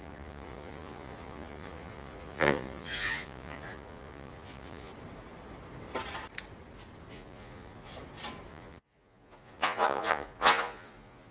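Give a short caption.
Scattered knocks, clanks and short scrapes from working the side of a loaded curtainsider trailer while securing the load.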